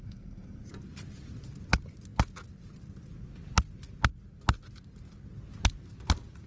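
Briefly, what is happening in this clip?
Firewood being split into small kindling pieces.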